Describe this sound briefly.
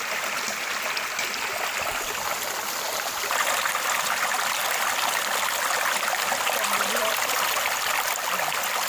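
Water rushing steadily over a small waterfall.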